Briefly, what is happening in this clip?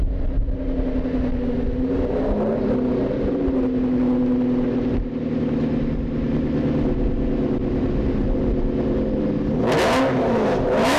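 2009 Ford Mustang Shelby GT500's supercharged V8, breathing through Bassani headers, X-pipe and Cervini's side exhaust, idling.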